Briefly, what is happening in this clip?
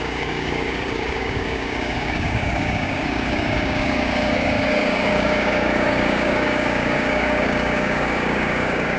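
Junior Peterson swingblade sawmill running steadily, its engine driving a planer blade across the face of a wet hardwood slab.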